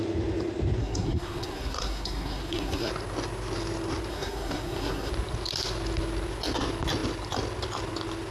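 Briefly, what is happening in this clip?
Close-miked eating: chewing of rice and eggplant sambal.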